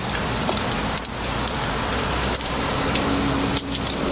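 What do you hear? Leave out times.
Gas-fired cast-iron fish-shaped bungeoppang molds cooking: a steady hiss of burner flames and batter sizzling in the hot molds.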